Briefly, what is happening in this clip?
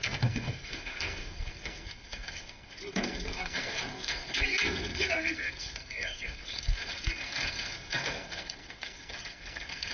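Rubbish in a metal skip rattling and clattering as terriers dig and scramble through the pile and men shift the debris.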